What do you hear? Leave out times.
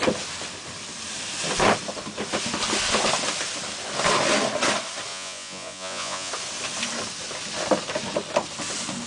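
Play sand pouring from a large bag into a glass tank: a steady hiss of falling grains, with a few short knocks and rustles along the way.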